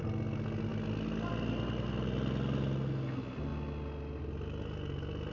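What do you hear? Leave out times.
Motorbike engine running steadily while riding, heard from on board with road and wind noise.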